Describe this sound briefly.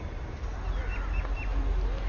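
Small birds chirping over and over.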